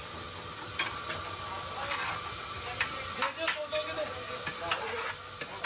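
Biryani being scooped by hand from a large metal cooking pot into plastic takeaway bags: plastic rustling with a scatter of sharp clicks and knocks against the pot, over a steady background hum and chatter.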